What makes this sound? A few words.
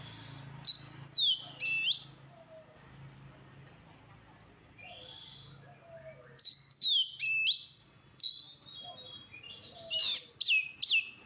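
magpie-robin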